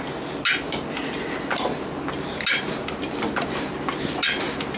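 Fuel injection pump of a Yanmar YSE12G single-cylinder marine diesel being worked at full throttle with its injector line off, giving four sharp clicks at uneven spacing of about a second. Each click is a pumping stroke, a sign that the pump has primed and is delivering fuel.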